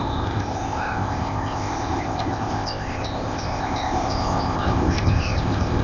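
Birds calling with many short, quick chirps over a steady rushing background that slowly grows louder, with a low rumble underneath.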